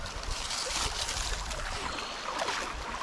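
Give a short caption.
Shallow stream flowing steadily over its bed.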